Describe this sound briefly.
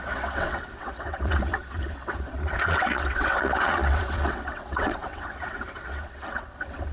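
Water splashing and slapping against the hull of a small wooden sailing dinghy under way, heard close from the bow, in irregular surges.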